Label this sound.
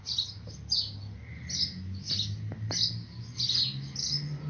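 bird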